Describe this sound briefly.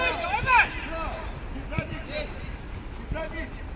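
Football players' short shouts and calls scattered across an open pitch during play, with no continuous talk.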